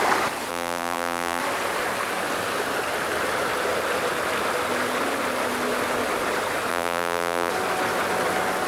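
A mountain stream rushing over rocks in a small cascade, a steady rush of water.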